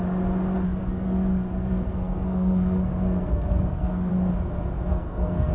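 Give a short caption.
Honda Civic Type R FK8's 2.0-litre turbocharged four-cylinder engine pulling hard on track, heard from inside the cabin.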